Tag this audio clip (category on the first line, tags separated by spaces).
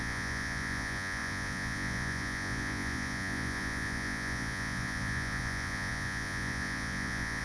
Soundscapes > Nature
data-to-sound phenological-recording raspberry-pi alice-holt-forest Dendrophone modified-soundscape weather-data soundscape nature sound-installation field-recording